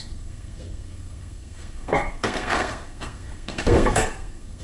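Kitchen items handled on the counter: a few light knocks and clatters about two to three seconds in, then a heavier thump near four seconds as the milk jug is set down.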